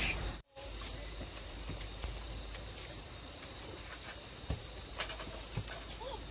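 An insect's steady, unbroken high-pitched trill. It cuts out completely for a moment about half a second in, then carries on, with a few faint soft knocks underneath.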